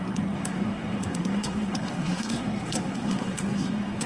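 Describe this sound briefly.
Light scattered clicks and ticks of a laptop touchpad flex cable and its small connector being handled and pressed into place.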